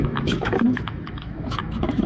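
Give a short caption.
Plastic bait bucket and its moulded lid being handled and pulled off, giving a scatter of clicks and knocks.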